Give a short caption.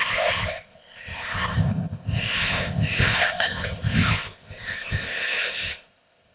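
Rustling and scraping while food is handled: a plastic bag of wrappers crinkling and a metal spoon working filling onto wrappers, in stretches of hissy noise with a few sharp clicks.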